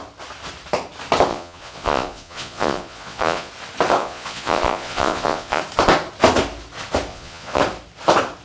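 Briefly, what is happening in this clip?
Bare feet stepping on and crushing a pile of foil-wrapped fortune cookies: irregular crunching and crinkling of cookies and wrappers underfoot.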